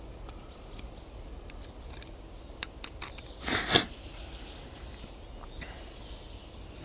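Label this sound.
eggshell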